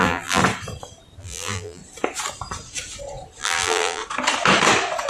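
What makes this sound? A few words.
paper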